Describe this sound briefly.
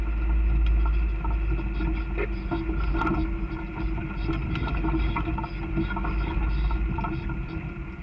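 Four-wheel-drive vehicle crawling over a rocky dirt trail, heard from inside the cab.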